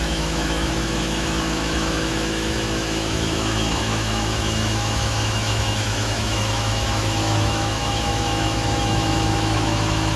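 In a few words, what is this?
jigsaw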